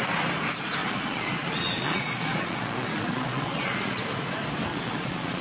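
An animal's short, high, wavering chirps, about four of them a second or two apart, over a steady outdoor background hiss.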